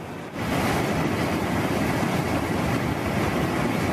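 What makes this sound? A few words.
river rapids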